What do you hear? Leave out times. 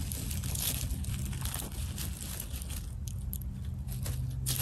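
Dry spruce needles and forest-floor litter crackling and rustling under a hand as a mushroom is grasped and pulled from the ground. There are scattered crackles.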